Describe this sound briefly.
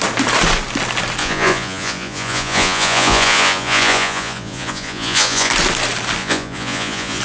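Packaging wrap crinkling and rustling in irregular bursts as a new handbag and its strap are unwrapped, with a few sharp clicks.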